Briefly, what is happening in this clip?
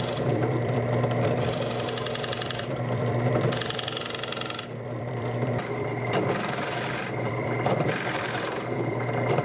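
Central Machinery 8-inch 5-speed bench drill press motor humming steadily at its lowest belt speed while a 2-inch Forstner bit bores into 1/2-inch birch plywood. The cutting comes in repeated scraping spells as the bit is fed down.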